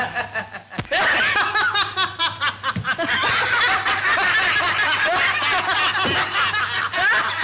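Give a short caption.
A group of men laughing loudly together, several voices overlapping.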